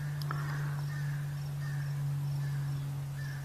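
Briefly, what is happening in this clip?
Outdoor pond ambience: birds calling.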